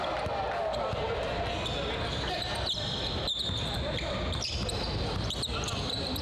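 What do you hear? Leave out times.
Live sound of a basketball game in a large gym: a ball bouncing on the hardwood court several times, sneakers squeaking and voices chattering, all echoing in the hall.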